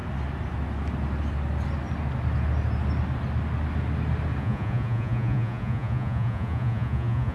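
A slowly moving vehicle's engine running with a steady low hum, with road noise.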